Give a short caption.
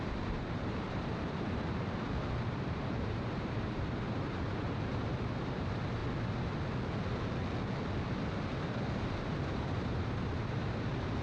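Wind rushing over the microphone of a camera mounted outside a moving Toyota MR2 mk2, with the car's road and engine rumble underneath.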